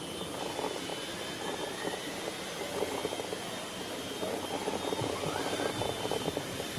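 A six-wheeled RC trial truck crawling up concrete steps: its small electric motor and gears whine, with tyres and grit crackling and ticking on the steps. The whine rises briefly a little past the middle.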